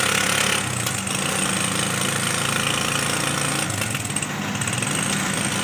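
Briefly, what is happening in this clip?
Motorcycle engine of a Philippine tricycle (motorcycle with sidecar) running steadily under way, heard from inside the sidecar.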